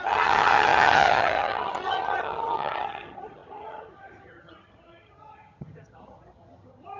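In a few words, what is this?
crowd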